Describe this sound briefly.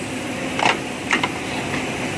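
Irregular sharp metallic clinks and taps, about nine of them.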